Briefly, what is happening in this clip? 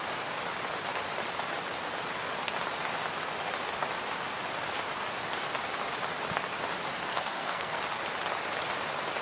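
Steady rain from an added rain-sounds recording: an even hiss with a few faint sharp ticks scattered through it.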